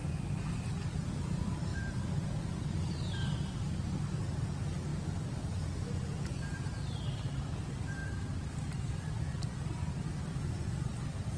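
Steady low outdoor rumble, with two short high calls that fall in pitch, one about three seconds in and one about seven seconds in.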